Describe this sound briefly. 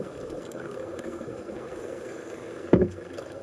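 Scuba diver's breathing through a regulator heard underwater.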